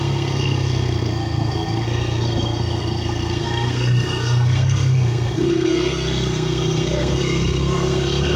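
Dirt bike engine running as the bike rides across grass, picking up briefly about four and a half seconds in.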